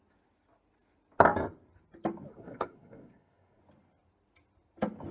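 Knocks and clicks from hands working the recoil pull-starter housing of a vintage Tecumseh two-stroke engine. One loud knock comes about a second in, two lighter clicks follow, and a quick clatter of knocks comes near the end.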